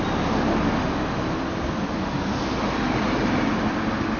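Street traffic in a slow-moving queue: car and motorcycle engines running with a steady, even drone and no revving.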